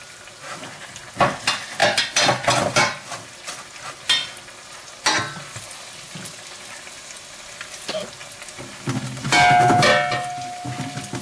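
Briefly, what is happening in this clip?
Breaded chicken nuggets sizzling as they shallow-fry in oil in a pan, with repeated clicks and scrapes of a fork against metal bowls while more pieces are coated.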